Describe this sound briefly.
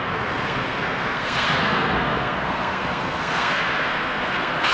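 Ice hockey play at rink level: skate blades scraping and carving on the ice in repeated hissing swells, over a steady rink hum, with sharp knocks of sticks and puck.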